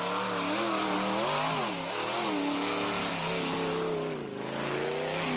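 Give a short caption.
Off-road rock bouncer buggy engine.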